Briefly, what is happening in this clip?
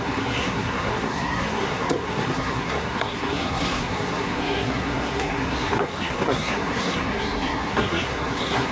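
Meat cleaver chopping through chicken on a wooden stump chopping block.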